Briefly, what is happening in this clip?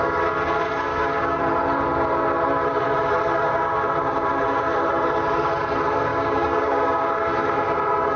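A Norfolk Southern SD40 diesel locomotive's air horn blowing long, nearly unbroken blasts as a steady chord of several notes, with the rumble of the train beneath it.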